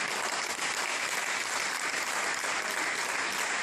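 Audience applauding: many hands clapping at once in a dense, steady mass.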